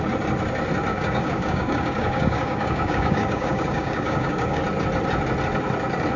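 A boat engine running steadily at low speed, an even hum with a low rumble underneath.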